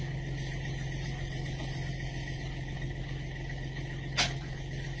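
Heavy diesel engine running steadily at idle, with one short sharp crack about four seconds in.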